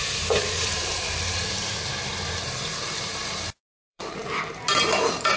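Boiled dal poured into a hot pan of fried chicken and spices, sizzling with a steady hiss that slowly eases off. After a short break, a steel spatula scrapes and clinks against the pan as the dal is stirred in.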